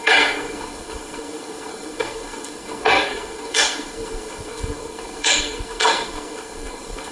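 A wood stove with a log fire burning, giving five sharp pops over about six seconds, each ringing out briefly, over a faint steady hum.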